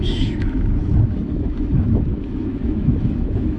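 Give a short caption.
Steady wind and road rumble from riding a bicycle.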